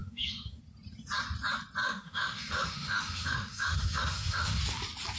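A bird calling in a rapid series of short notes, about four or five a second, starting a little under one and a half seconds in, over a low rumble.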